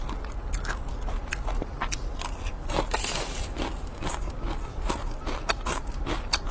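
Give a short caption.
Close-miked crunching and chewing of crispy fried grasshoppers: a dense run of sharp, crackling bites and chews that goes on without a break.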